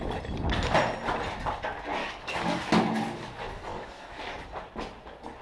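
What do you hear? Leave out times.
Footsteps of a person running across grass, with a heavy rumble on the body-worn camera's microphone.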